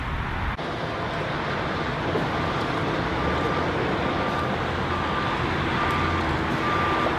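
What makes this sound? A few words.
traffic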